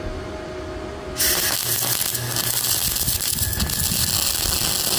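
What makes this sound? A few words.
welding arc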